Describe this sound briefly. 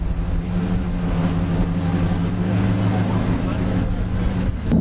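Car engine running at low revs with a steady low hum as the car moves slowly.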